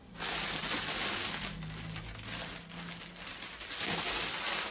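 Rustling and crinkling of cloth and packaging being handled, with one sharp click about four seconds in.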